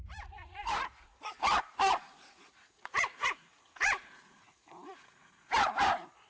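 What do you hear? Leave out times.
Hog-hunting dogs (Jagd terriers and curs) barking at a caught black boar hog.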